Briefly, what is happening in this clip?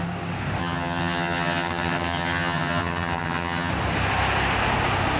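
A station wagon driving up and pulling to a stop.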